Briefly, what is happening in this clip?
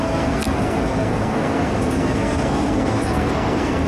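Steady city road-traffic noise.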